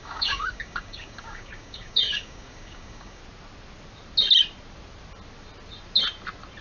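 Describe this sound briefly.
Budgerigars chirping: about nine short, high chirps, irregularly spaced.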